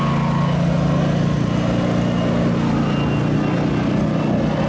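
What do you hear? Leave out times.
Airbus A320 jet engines at takeoff power as the airliner lifts off and climbs away.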